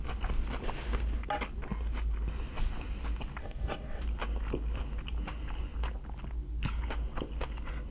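A person chewing and biting crunchy food, with many small crisp crunches and one sharper crunch about one and a half seconds in.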